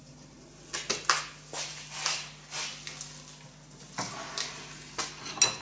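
A series of metallic clinks, knocks and scrapes from a manual UB100 bar bender as a 10 mm hot-rolled steel round bar is bent cold in its dies and handled, starting about a second in.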